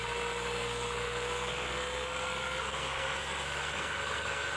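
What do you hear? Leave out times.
Massey Ferguson 240's three-cylinder diesel engine running steadily while pulling a heavily loaded sugarcane trolley.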